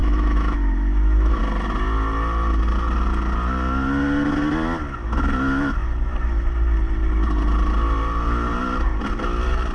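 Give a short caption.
An engine running, its pitch rising and falling repeatedly as it revs, over a steady low rumble.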